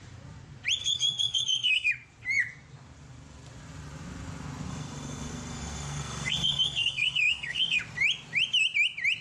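Caged green leafbird (cucak ijo) singing two bursts of rapid, loud whistled notes, each note a quick downward slur. The first burst comes about half a second in and is short; the second starts a little past the middle and runs nearly to the end.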